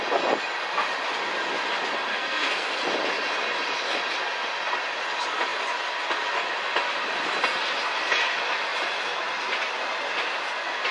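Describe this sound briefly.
Freight train cars rolling past at track side: a steady rumble and hiss of wheels on rail, broken by scattered sharp clicks as wheels cross rail joints.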